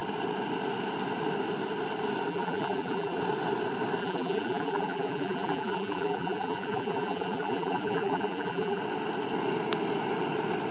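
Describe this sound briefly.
Gas forge burner running with a steady rushing noise.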